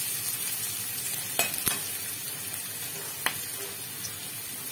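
Chopped onions sizzling in a little hot oil in a pan. Three sharp clicks come through it, two close together about one and a half seconds in and one about three and a half seconds in.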